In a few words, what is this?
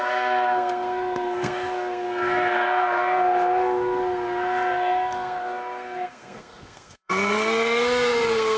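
snowmobile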